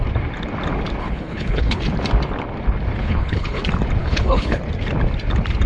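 Wind buffeting the camera microphone while a mountain bike rolls fast over a rough dirt trail, with a dense run of clicks and knocks as tyres hit bumps and the bike rattles.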